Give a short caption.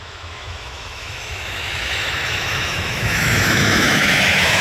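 Pickup truck driving past on a wet road, its tyres hissing.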